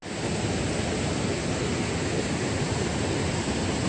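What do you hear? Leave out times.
Three soft footsteps.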